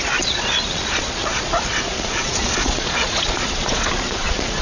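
Mallard ducks moving about on the water: faint splashing and soft duck calls, with one sharper tick about three seconds in.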